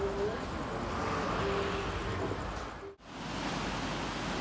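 Steady outdoor background noise with traffic-like hiss, cutting out sharply about three seconds in; then the steady wash of waves on a sandy beach.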